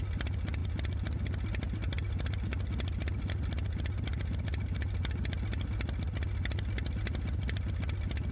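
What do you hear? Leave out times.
Engine idling steadily: a loud low rumble with fast, even firing pulses.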